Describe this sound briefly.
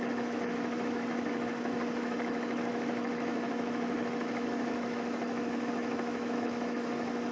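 Milling machine taking a facing cut with a carbide positive-rake insert face mill at about 720 rpm: a steady machine hum with the cutting noise, holding one even pitch throughout.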